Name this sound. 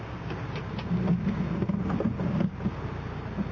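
vehicle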